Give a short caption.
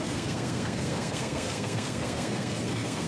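Open freight wagons of a train rolling past close by, their wheels clattering steadily on the rails.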